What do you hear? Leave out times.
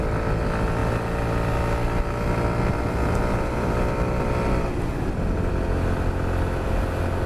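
Honda Pop 110i's small single-cylinder four-stroke engine running under way.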